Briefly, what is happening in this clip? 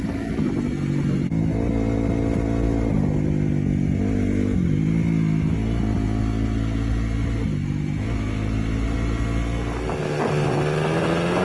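Dirt bike engine running while being ridden, its pitch climbing and dropping again and again as the rider accelerates and shifts gears.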